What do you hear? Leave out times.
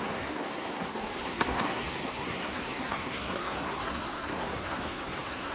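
Shallow creek water rushing and splashing over rocks in a riffle, a steady even rush. A few dull low bumps stand out briefly.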